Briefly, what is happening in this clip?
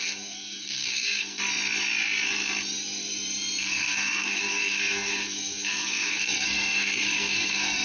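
A few sharp knocks.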